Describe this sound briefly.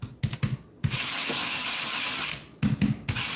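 Paintbrush scrubbed back and forth in gray PVA paint on a plastic palette tray, loading the bristles: a scratchy rubbing in two long stretches with a short break between them, after a few light knocks.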